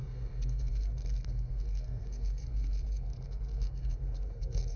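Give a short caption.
Heavy wind rumble on the handlebar-mounted action camera's microphone as a Ridley X-Trail gravel bike rolls along.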